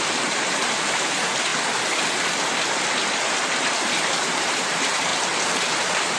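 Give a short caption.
Heavy rain falling steadily, with water streaming off the edge of a corrugated roof and splashing onto the ground below.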